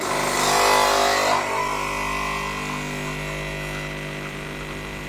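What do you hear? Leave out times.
Nespresso Pixie capsule machine: a few clicks as its lever is closed and it is started.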